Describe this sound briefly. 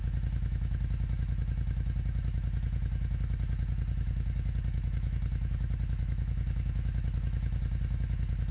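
Polaris Scrambler 1000 ATV engine running steadily, its note holding the same throughout.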